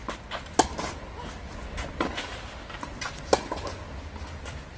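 Tennis rally: a racket strikes the ball four times, about a second and a half apart, as the two players trade shots, every other hit louder.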